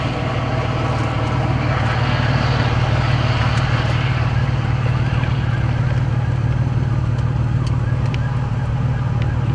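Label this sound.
wind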